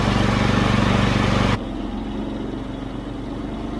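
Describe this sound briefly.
Toro Wheel Horse 520H garden tractor's Onan P220 twin-cylinder engine running steadily while the tractor drives and mows.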